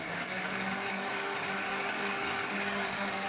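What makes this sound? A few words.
mixer grinder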